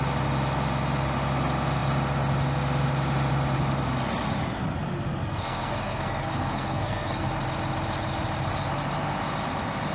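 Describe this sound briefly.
Detroit Diesel Series 60 six-cylinder diesel of a Terex TA35 haul truck running.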